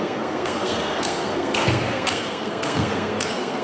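Table tennis rally: the ball is struck by the players' rubber-covered paddles and bounces on the table, giving a quick series of sharp clicks, roughly three a second.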